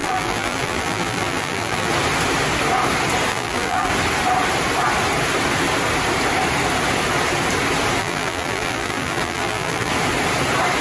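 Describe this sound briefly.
Heavy rain pouring down steadily. A dog barks faintly over it now and then, in short clusters of barks.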